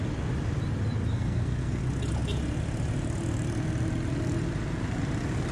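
Road traffic on a nearby street: motorcycles and a car driving past, heard as a steady low noise with engine sound rising as the car approaches.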